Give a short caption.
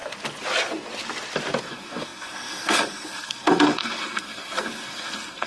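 Water slapping around a small moored boat.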